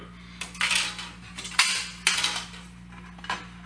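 A series of clinks and clatters as the hard parts of an LED flood light's housing are handled and knocked together. A steady low hum runs underneath.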